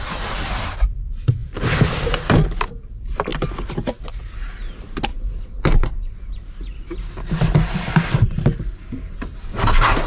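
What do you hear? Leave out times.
Camping gear being handled in a small enclosed truck-bed space: rustling of bags and cloth with scattered knocks, clinks and clatters of hard items being picked up and set down, among them a Jetboil stove and its fuel canister.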